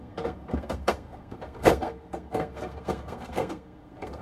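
Irregular metallic clicks and scrapes from hand tools and parts being worked on an HP 5328A frequency counter's metal chassis during disassembly. The loudest click comes about two seconds in, and the clicks thin out near the end.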